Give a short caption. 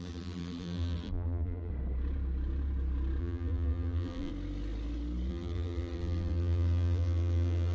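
Straight-piped 6.7 Cummins turbo-diesel heard from outside the truck as it pulls away and accelerates. The exhaust note climbs and drops back several times as it goes through the gears.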